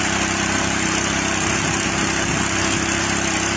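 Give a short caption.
Small petrol engine of a rotary garden tiller running steadily as its tines churn the soil.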